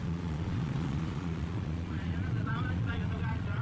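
A motor scooter engine idling steadily, with faint voices in the background from about two seconds in.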